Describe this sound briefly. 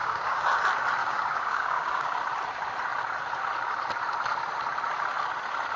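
OO gauge model train running on the layout, heard close up from a small camera riding on the train: a steady, loud, engine-like running drone with faint clicking.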